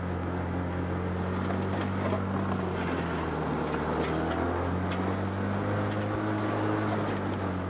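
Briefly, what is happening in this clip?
Roketa 250cc ATV engine running steadily while the quad drives through snow plowing it, its pitch rising and falling a little with the throttle. A few faint clicks come through over the engine.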